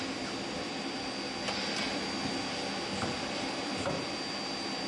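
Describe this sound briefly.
Miyano BNE-34S2 twin-turret CNC lathe running a machining cycle: a steady machine hum with a high spindle whine that steps to a new pitch a few times, with coolant spraying.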